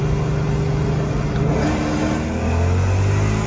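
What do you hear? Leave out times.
Car engine running and revving, its pitch rising and falling with the throttle.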